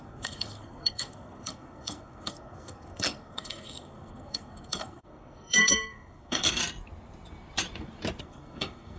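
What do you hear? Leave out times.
Metal spoon clinking and scraping against a glass mixing bowl while stirring cheese and sugar, in irregular light taps.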